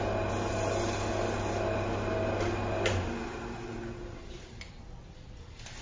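Wood lathe motor running steadily, with a cloth rubbing on the spinning wooden bowl. About two and a half seconds in there is a sharp click and the motor hum stops as the lathe is switched off, followed by a few faint knocks.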